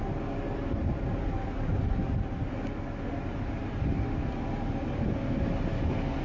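Diesel locomotive approaching at the head of a 30-wagon container freight train: a steady low engine rumble with faint steady tones above it.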